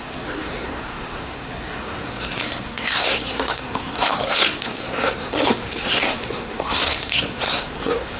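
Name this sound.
chewing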